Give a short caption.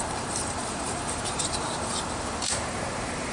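A few light clicks and knocks of charcoal briquettes and a utility lighter being handled at a steel charcoal basket in a kettle grill.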